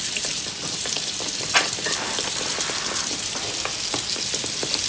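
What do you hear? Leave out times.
Samosas deep-frying in hot oil: a steady sizzle and crackle, with a few sharper ticks.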